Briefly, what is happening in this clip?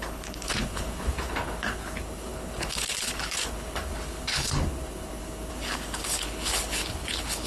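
Dough scraper pressed down through chilled scone dough onto parchment paper: scattered sharp taps and crinkling of the paper.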